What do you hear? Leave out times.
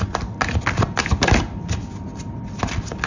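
Tarot cards being shuffled by hand.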